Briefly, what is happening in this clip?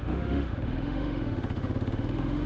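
Motorcycle engine running as it is ridden along a dirt track.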